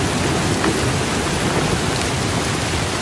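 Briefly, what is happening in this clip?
Steady heavy rain with deep rolling thunder rumbling underneath.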